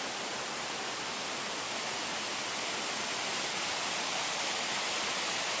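A low waterfall and fast, rain-swollen mountain stream rushing over boulders. It makes a steady, even wash of white-water noise that grows slightly louder near the end.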